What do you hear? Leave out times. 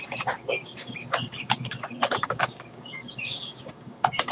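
Typing on a computer keyboard: a quick, irregular run of key clicks as a command line is typed out.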